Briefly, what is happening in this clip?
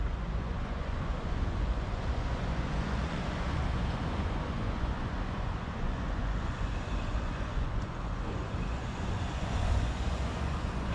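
City road traffic at a junction: cars driving past with steady engine and tyre noise.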